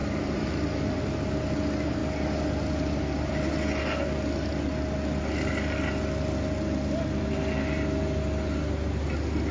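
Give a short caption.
Diesel engine of a Dynapac asphalt paver running steadily at a constant speed.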